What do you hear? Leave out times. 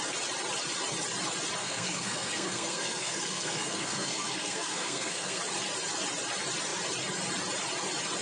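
Rain falling on a tiled roof, a steady dense hiss with no let-up.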